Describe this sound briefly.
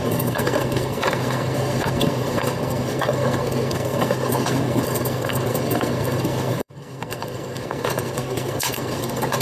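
Restocking handling sounds: small plastic yogurt-drink bottles and a milk carton being set down into a plastic organiser bin and a fridge door shelf, making many light clicks, taps and knocks over a steady low hum.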